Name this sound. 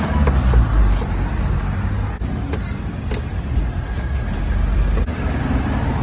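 passing vehicle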